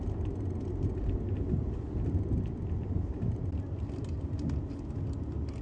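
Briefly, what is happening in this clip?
Passenger train rolling along the track, heard from inside the coach: a steady low rumble with a handful of short sharp knocks from the wheels and car.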